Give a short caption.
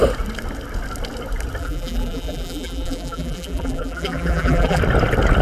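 Scuba diver breathing through a regulator underwater.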